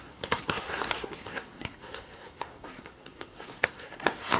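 Paper banknotes and a clear plastic binder envelope rustling as a stack of cash is handled and slipped into the envelope, in short irregular rustles and taps.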